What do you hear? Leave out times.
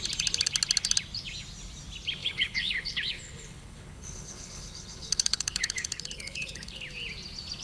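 Birds singing and chirping over a low steady outdoor background, with phrases of rapid trills.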